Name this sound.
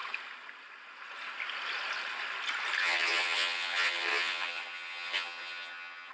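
water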